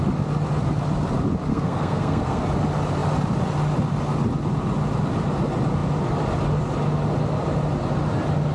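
Steady low engine hum, unchanging throughout, that stops abruptly at the very end.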